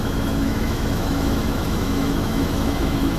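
AgustaWestland police helicopter running on the ground with its main rotor turning, a steady turbine and rotor noise ahead of take-off.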